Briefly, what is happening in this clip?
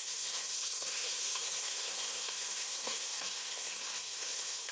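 Sliced onions and celery sizzling steadily in olive oil in a stainless steel pot as they start to soften and colour. A wooden spoon stirs them.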